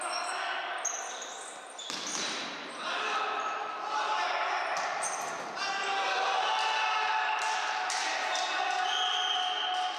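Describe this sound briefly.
Futsal ball being kicked and bouncing on a wooden sports-hall floor, many sharp hits one after another, with players' shouts echoing around the hall.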